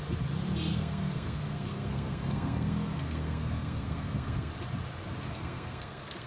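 A passing motor vehicle's engine rumbling, swelling about half a second in and fading after the middle, with a few light clicks.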